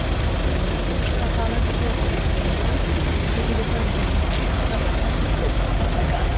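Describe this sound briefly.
Indistinct chatter of a small crowd of people, over a continuous low rumble.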